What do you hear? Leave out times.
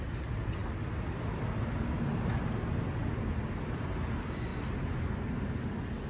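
Putty knife working wood filler into a speaker cabinet's chipped corner: a few light clicks and taps over a steady low outdoor rumble.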